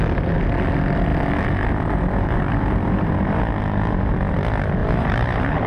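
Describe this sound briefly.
Polaris Sportsman 570 utility quad's single-cylinder engine running under load at speed, with heavy wind buffeting on the microphone.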